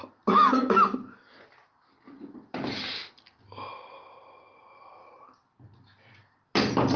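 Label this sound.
cough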